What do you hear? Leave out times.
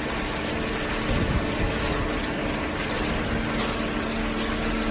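Steady industrial machine noise of a waste-paper baling line running: the hydraulic baler's power pack and its feed conveyor, with a low hum under a dense noise.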